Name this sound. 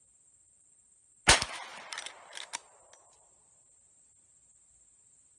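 rifle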